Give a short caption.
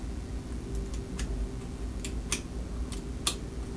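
About ten faint, sharp metallic clicks at irregular intervals as a metal pick nudges the carry dogs and number wheels of a 1925 Burroughs Class 5 mechanical calculator. The parts are stiff from dried oil and just starting to free up.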